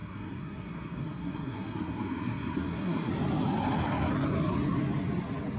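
Engine noise of something passing by, growing louder to a peak a little past the middle and then fading away.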